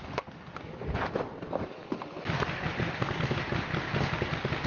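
Paintball markers firing, with sharp scattered pops. About two and a half seconds in, a louder steady rushing noise sets in with rapid ticks and pops through it.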